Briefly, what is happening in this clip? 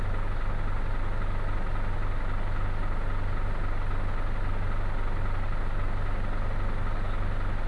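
Hino truck's diesel engine idling steadily, heard from inside the cab as an even low hum.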